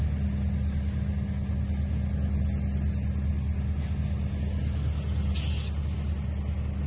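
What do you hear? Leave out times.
A boat's engine running steadily with a low drone, heard from on board, with a few short bursts of hiss over it.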